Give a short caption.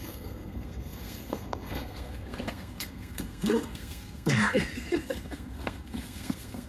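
Platform heels clicking now and then on wet pavement.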